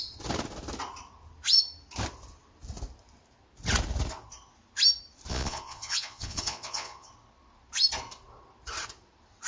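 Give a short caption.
Pet canary's wings fluttering in repeated short bursts, mixed with short, high chirps.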